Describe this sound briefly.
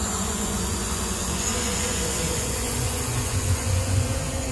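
Small quadcopter drone's propellers buzzing steadily.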